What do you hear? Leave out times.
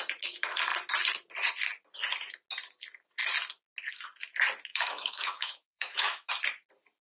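Ice cubes clattering against a glass bowl as a wire whisk stirs them through khoa: irregular bunches of knocks and rattles.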